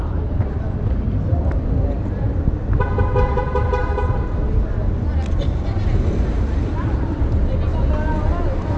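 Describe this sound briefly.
Busy city street ambience: a crowd of voices over a low traffic rumble.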